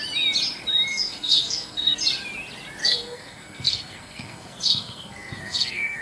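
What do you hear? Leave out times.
Garden songbirds calling.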